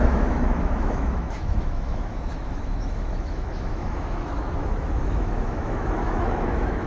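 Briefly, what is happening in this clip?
Road traffic at a level crossing.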